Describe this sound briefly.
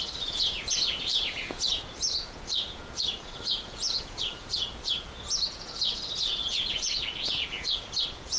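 Small songbirds chirping in a flowering tree.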